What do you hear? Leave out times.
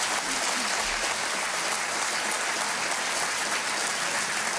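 A large crowd applauding steadily.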